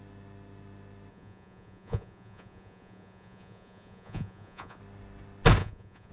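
Steady electrical hum in the recording. Over it come a sharp knock about one and a half seconds in, a couple of softer knocks a little later, and a louder, heavier thump about five and a half seconds in, followed by two faint ticks.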